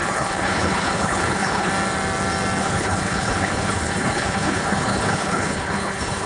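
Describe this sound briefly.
Cheerson CX-20 quadcopter's electric motors and propellers whining steadily, heard close up through the drone's own camera.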